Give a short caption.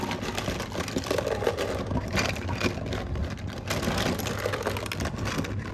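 Small plastic toy kitchenware and play-food pieces clattering against each other as hands rummage through them in a plastic basket: a steady run of light clicks and knocks.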